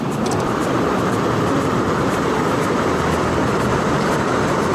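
Steady rushing of river water running over rocks and rapids, even and unbroken throughout.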